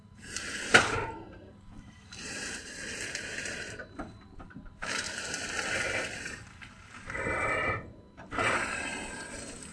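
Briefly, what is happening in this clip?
Renault Mégane's front steering being turned toward lock with the ignition on.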